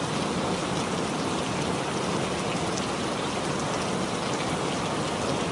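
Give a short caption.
Steady rain falling: an even, fairly quiet hiss with faint scattered drop ticks.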